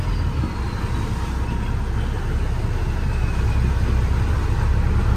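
Lobster boat's engine running with a steady low rumble.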